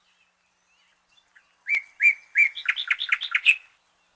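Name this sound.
bird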